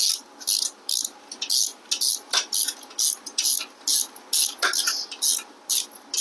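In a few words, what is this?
ratchet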